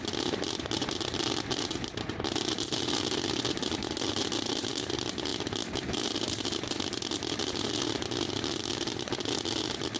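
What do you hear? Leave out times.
Daytime fireworks going off in an unbroken, rapid barrage of small bangs, so dense that they run together into a steady crackle.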